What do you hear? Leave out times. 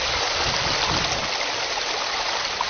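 Shallow rocky stream rushing over and between rounded stones in a small cascade: a steady hiss of running water.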